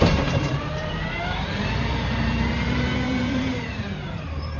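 Peterbilt 320 garbage truck's diesel engine revving as the truck pulls away, its pitch rising for about three seconds and then dropping a little before the end. A single clank is heard just after the start.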